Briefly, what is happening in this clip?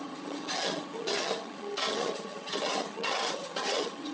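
Chopsticks scraping and clicking against a bowl of food in short, irregular strokes.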